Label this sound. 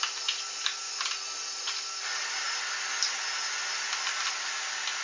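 foil duct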